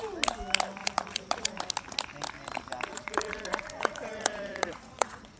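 A small group clapping by hand, with several voices calling out over it; the clapping and voices stop about five seconds in.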